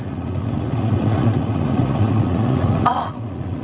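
Steady low motor hum, even and unbroken, with a brief higher sound about three seconds in.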